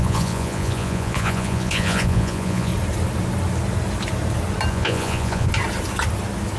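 A wok spatula stirring and scooping curry chicken and potatoes in a wok, with a few short scrapes and clinks against the pan and a bowl, over a steady low hum.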